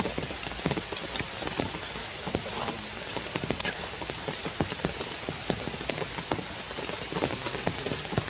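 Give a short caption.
Steady rain falling on forest leaves and branches, with many close, sharp drips.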